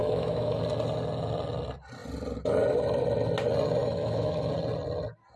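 Pit bull growling steadily, its jaws clamped on a plastic bottle: two long growls with a short break about two seconds in, stopping shortly before the end.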